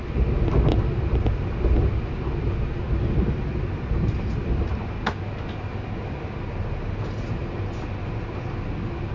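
Passenger train running, heard from inside the carriage: a steady low rumble, with a few knocks in the first two seconds and one sharp click about five seconds in.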